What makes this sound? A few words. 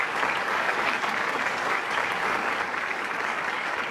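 applause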